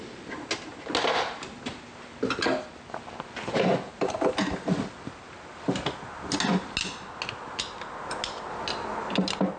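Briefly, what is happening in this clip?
Morgan G-100T pneumatic injection press making a shot.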